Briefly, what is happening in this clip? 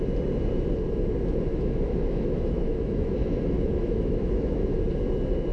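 R32 subway car running along the track, heard from inside the car: a steady, loud rumble of wheels on rails with a few faint steady tones above it.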